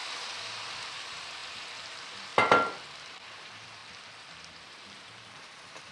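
Dry vermouth hitting a hot cast-iron skillet of browned mushrooms: a loud sizzle right away that eases to a steadier, quieter sizzle as the wine boils, the start of deglazing the pan. A single sharp clink with a short ring comes a little before halfway.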